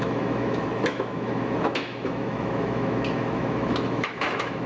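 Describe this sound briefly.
Plastic clicks and clacks as a long plastic air-deflector louver is unclipped from a split air conditioner's indoor unit and handled. There are several sharp knocks.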